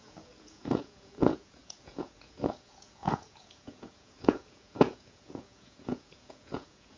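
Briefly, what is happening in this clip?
Close-miked biting and chewing of edible chalk of the 'Giant' (Исполин) variety.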